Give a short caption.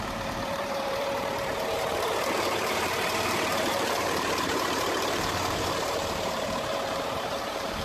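Mercedes-Benz Actros 3358's V8 diesel engine idling steadily.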